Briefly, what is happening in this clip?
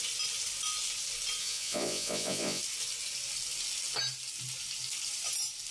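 Food frying in hot oil in a pan, a steady sizzle.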